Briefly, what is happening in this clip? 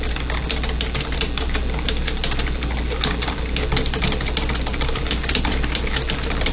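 Fast typing on a computer keyboard.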